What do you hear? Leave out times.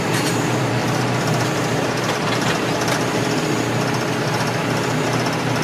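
John Deere 6420 tractor's diesel engine running steadily, heard from inside the cab.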